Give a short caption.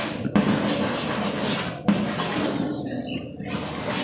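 Chalk writing on a chalkboard: faint scratchy strokes in short runs, with brief pauses between them.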